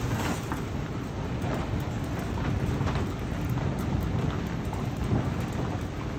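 Tunnel car wash running: spinning cloth wrap-around brushes swishing and slapping against a car's side amid spraying water, over the steady din of the wash machinery.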